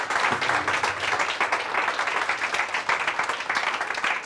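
Audience applauding steadily with dense clapping at the end of a talk.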